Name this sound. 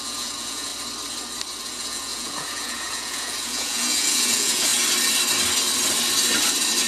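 hose outflow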